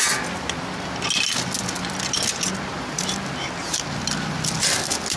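Fence chain strainer being unhooked from tensioned wire: its metal chain and fittings clinking and jangling in irregular bursts of sharp clinks.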